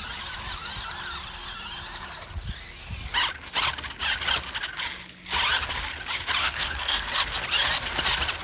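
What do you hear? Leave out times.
Toy electric RC rock crawler driving over rough ground: its small motor and gearbox whine, with a lot of crackle and clatter from the wheels.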